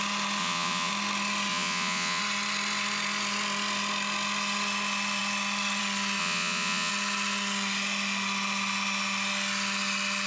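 Food & Wine immersion hand blender's motor running at a steady pitch on its food-processor bowl, the emulsifying blade whipping heavy cream into whipped cream.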